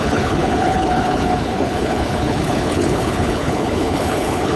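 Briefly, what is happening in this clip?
A passenger train passing close alongside on the next track, with a steady rush of wheel and rail noise and clickety-clack.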